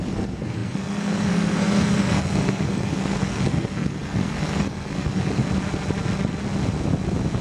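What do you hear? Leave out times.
Gaui 330X quadcopter's brushless electric motors and propellers in flight, heard from the camera carried on the craft.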